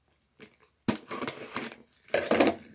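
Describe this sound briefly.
Gift-wrapping paper being torn and crumpled off a figure box in a series of short rustling, ripping bursts.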